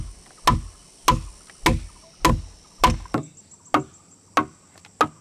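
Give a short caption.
Wooden mallet striking a wood chisel cutting a mortise in a log.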